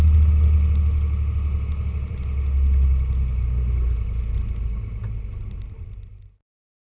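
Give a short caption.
An off-road vehicle driving along a bumpy dirt track.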